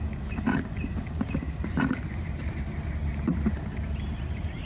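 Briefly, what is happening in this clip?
Thin plastic soda bottle being handled: a few irregular crackles and knocks as the cut, inverted top of a 2-liter bottle is worked into the bottle's body, over a steady low background hum.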